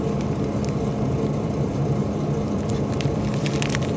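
Steady low hum, typical of a refrigerated display case, with a few brief crinkles and clicks of a plastic-wrapped bread package being handled.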